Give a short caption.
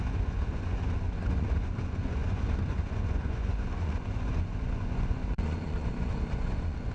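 Cruiser motorcycle engine running at road speed, heard from the rider's seat with wind rushing over the microphone.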